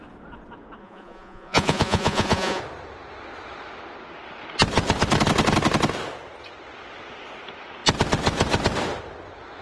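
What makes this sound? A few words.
machine gun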